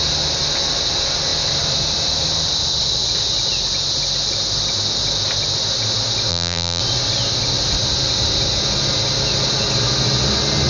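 Steady, unbroken high-pitched insect chorus in the surrounding scrub, with a low vehicle engine idling underneath.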